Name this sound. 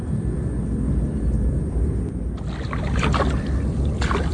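fishing net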